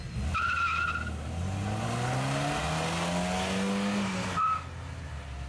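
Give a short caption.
Car engines on a hillclimb course: a steady low engine note.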